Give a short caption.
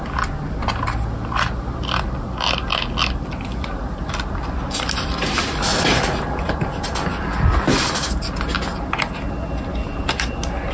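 Handling noise from fingers working a robot prototype's jumper wires and board body: a run of light clicks and rustles.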